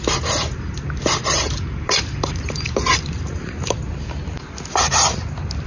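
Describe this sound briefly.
Large knife cutting raw chicken breast on a wooden cutting board.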